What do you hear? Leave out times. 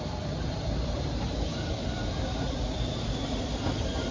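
Electric rack-railway train of the Bavarian Zugspitze railway running with a steady low rumble and a faint whine, slowly growing louder.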